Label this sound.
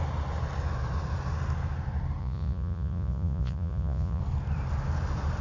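rumble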